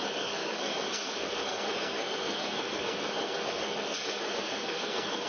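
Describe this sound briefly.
Fameccanica FNL sanitary napkin production line running: a loud, steady machine noise of air rush and mechanical clatter, with a steady high whine.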